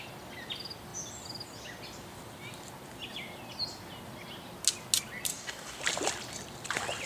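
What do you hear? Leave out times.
Birds chirping and singing in short trills over a faint steady background.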